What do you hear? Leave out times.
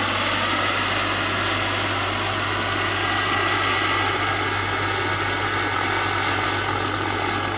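Scale Lama SA-315B model helicopter's turbine engine and rotors in flight: a steady high turbine whine over the rotor sound.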